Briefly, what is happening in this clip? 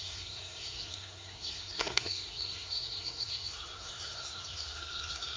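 Rural ambience of many small birds chirping, with a few drawn-out whistled notes.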